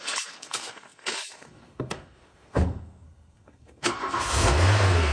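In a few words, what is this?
truck engine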